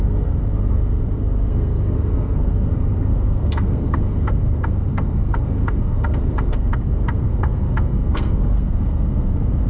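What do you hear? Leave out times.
Steady low rumble of a Mercedes Actros truck cruising at motorway speed: engine and tyre noise heard inside the cab.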